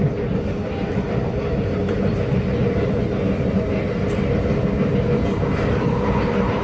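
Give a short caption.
Inside a Kawasaki Nippon Sharyo C751B metro car running at speed: steady running noise of wheels on the rails and a constant hum from the drive, with a few faint clicks.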